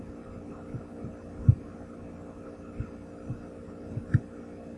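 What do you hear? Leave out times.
Steady low electrical hum with scattered soft, low thumps from mouse clicks and scrolling.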